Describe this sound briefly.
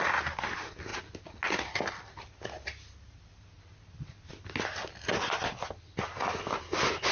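Paper Priority Mail flat-rate envelope being torn open by hand: repeated rips and crinkling in irregular bursts.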